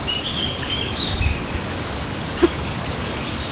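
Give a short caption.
Forest songbirds, among them a Eurasian blackbird, singing in short repeated phrases. Low thumps of camera handling and footsteps break in now and then.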